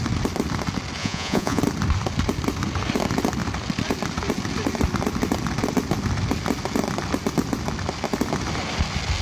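Fireworks going off in a rapid, dense string of bangs and crackles, with aerial bursts exploding one over another.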